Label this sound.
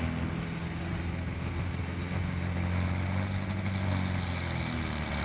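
tractor engine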